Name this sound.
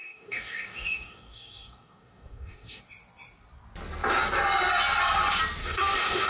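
scrub brush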